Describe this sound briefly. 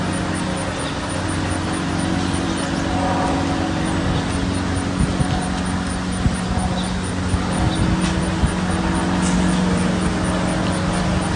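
A steady, low machine drone from an engine or motor, slowly growing louder.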